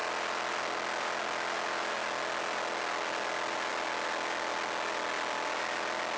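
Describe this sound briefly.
Engine of a small six-wheel amphibious ATV heard from on board.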